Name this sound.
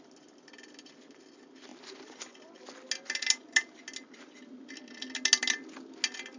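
hand tool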